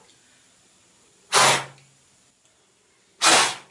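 Two short, hard puffs of breath blown at a candle, about two seconds apart.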